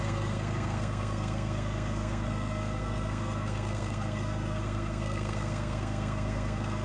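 Perkins 4.108 four-cylinder diesel engine of a generator set running steadily at no load, its exhaust nice and quiet at the outlet on top of the closed enclosure. It is still warming up after a cold start.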